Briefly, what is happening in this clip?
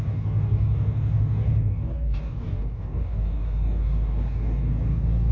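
Semi truck's engine and road rumble heard inside the cab while driving, a steady low drone.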